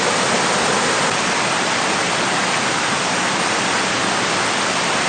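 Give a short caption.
Shallow seasonal waterfall rushing over a flat rock bed, a steady rush of water.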